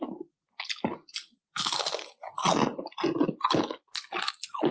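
Crispy fried chicken skin bitten and chewed close to the microphone: a few small crunches, then a dense run of loud, irregular crunches from about two seconds in.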